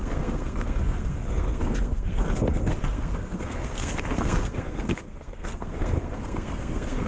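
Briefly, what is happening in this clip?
Mountain bike descending a dirt downhill trail at speed: wind buffeting the camera microphone over the rumble and rattle of tyres and bike on roots and dirt.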